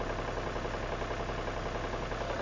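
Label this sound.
tractor engine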